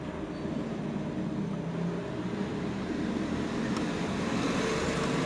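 Car stereo's CD mechanism whirring as the disc spins while the forward/seek button is pressed, growing a little louder and brighter about three and a half seconds in.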